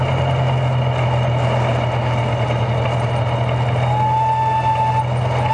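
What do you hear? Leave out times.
Two-foot gauge geared locomotive running along its track: its internal-combustion engine drones steadily, with the driveshaft and wheels rolling over the rails.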